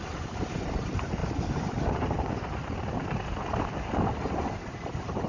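Wind buffeting the microphone from a moving truck's open window, a steady low rumble with gusty flutter, over the noise of the truck driving along the street.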